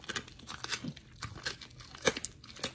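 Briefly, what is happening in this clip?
American pit bull terrier chewing and crunching a hand-held chunk of raw meat, with irregular wet bites and crunches that go on without a break.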